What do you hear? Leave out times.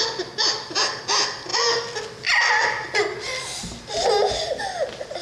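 A toddler laughing.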